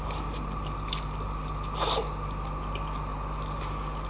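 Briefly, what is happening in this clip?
Close-miked chewing of mouthfuls of pork dinakdakan and rice eaten by hand, with frequent short wet mouth clicks and crunches, over a steady background hum.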